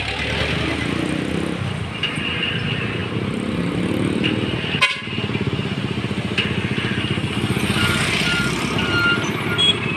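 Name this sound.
traffic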